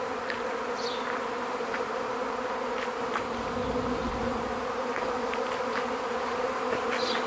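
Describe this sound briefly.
Swarming honeybees in flight: a steady, dense buzzing hum from a great many bees in the air.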